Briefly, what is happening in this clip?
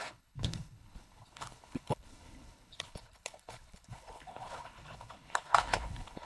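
A sealed baseball card hobby box being torn open by hand: wrapping and cardboard tearing.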